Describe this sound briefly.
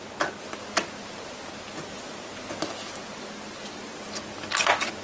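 Clear slime being poked, squeezed and pressed by hand, giving about a dozen irregular sticky clicks and pops.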